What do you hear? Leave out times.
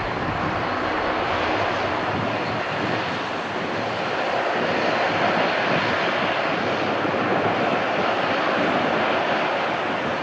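The jet engines of a four-engine Airbus A340 running at takeoff power as the airliner rolls away down the runway, heard from behind as a steady, loud jet rumble.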